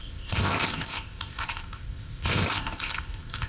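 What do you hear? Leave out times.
Scattered clicks and light knocks from a small brass model engine being turned over by hand and its miniature RC carburetor being handled, over a steady low hum. The ignition is off, so the engine does not fire.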